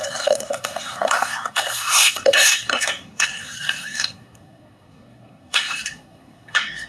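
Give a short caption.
Metal spoon scraping sauce out of a stainless steel saucepan, with clinks of spoon against pan.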